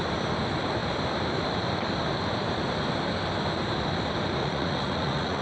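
River water rushing steadily, with crickets trilling continuously high above it. A single brief click about two seconds in.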